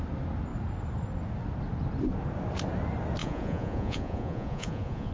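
Garden pruning shears snipping hedge branches: sharp, short clicks about every two-thirds of a second, six in all, starting about two and a half seconds in, over a steady low outdoor hum. A single dull thump comes just before the snipping starts.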